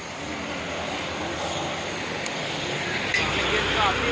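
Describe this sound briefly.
Road traffic: vehicle engines running steadily along a city road.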